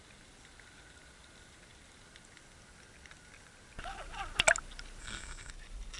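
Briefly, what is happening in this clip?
Underwater audio from a camera housing on a fishing line: a steady hiss.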